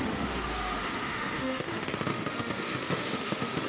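Aerial fireworks display: a dense, continuous crackling of many small bursts, with a deep rumble from an earlier shell dying away about a second in.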